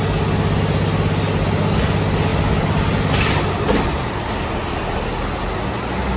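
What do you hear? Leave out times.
Cabin ride noise of a New Flyer Xcelsior XDE60 hybrid articulated bus under way.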